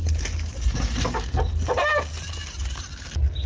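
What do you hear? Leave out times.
Plastic toy monster truck pushed by hand over stones and concrete, its wheels and body scraping and knocking.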